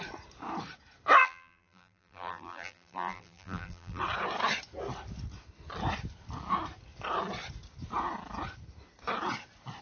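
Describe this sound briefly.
Small shaggy dog growling and yapping in play while it bites at a shoe and its laces.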